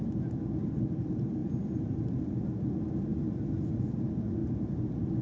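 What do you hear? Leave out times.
Jet airliner cabin noise in cruise: a steady, loud, low rushing of engines and airflow heard from a window seat over the wing.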